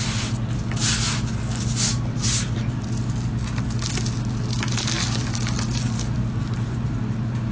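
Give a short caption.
Hands crushing soft powdery balls and rubbing through loose powder: soft crunching and hissing rustles that come in irregular bursts, over a steady low hum.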